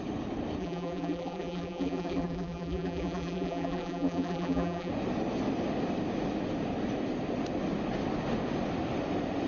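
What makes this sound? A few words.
freight train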